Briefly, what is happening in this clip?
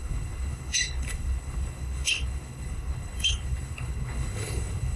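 Keypad beeps of a Sony CMD-Z5 mobile phone as its keys are pressed to scroll the menu.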